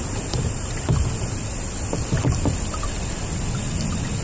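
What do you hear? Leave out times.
Sharp, scattered knocks and clicks of a fishing kayak and its gear, about half a dozen over the stretch.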